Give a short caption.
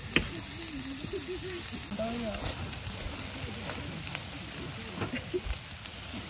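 Meat skewers sizzling and crackling as they cook over heat.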